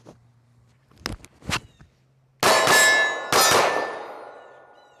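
Sig P320 XCompact 9mm pistol fired twice, about a second apart, after a few light clicks; both hits set a steel target ringing with a bright metallic tone that fades over about two seconds.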